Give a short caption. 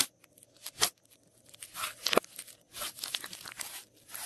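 Glossy slime being kneaded, pressed and stretched by hand.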